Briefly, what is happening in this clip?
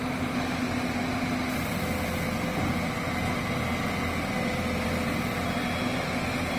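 Hyundai 215 crawler excavator's diesel engine running steadily under load, with a low hum, as the machine levers itself up onto a lowbed trailer with its boom and bucket.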